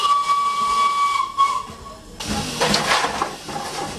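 Flying Scotsman's steam whistle blowing one long, steady note over the hiss of steam, cutting off about two seconds in. After that comes a stretch of steam hissing with a few knocks.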